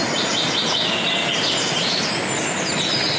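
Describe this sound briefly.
Shallow mountain stream rushing over rocks.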